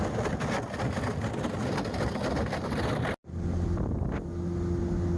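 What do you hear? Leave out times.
A jon boat's outboard motor running at speed.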